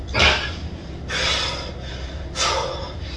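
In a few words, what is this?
breathing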